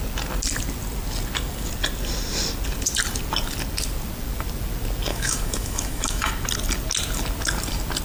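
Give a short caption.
A person biting and chewing sauced fried chicken wings, with irregular sharp crunches.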